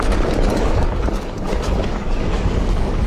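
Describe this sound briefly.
Wind buffeting a GoPro Hero 10's microphone while riding a bike.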